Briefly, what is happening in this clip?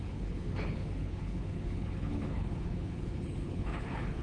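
A docked ferry unloading vehicles: a steady low diesel drone from the ship and from the truck and car driving off it down the steel ramp, with a few sharp clanks as the vehicles cross the ramp plates.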